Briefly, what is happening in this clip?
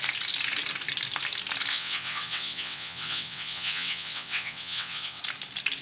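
Green banana slices deep-frying in hot oil in a wok: a dense, steady crackling sizzle of many fine pops, still vigorous because the freshly added slices are wet with their sugar marinade.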